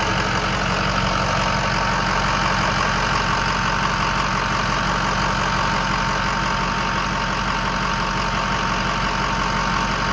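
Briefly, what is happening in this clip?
Ford 6.0L Power Stroke V8 turbo diesel idling, with a steady whine over the engine.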